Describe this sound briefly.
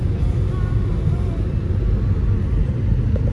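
Steady low rumble of road and engine noise inside a moving car's cabin, with no clear breaks.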